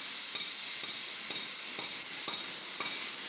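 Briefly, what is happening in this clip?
Three-torch oxy-fuel bevel cutting head on a CNC gantry cutting thick steel plate.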